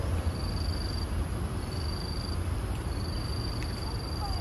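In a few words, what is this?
insect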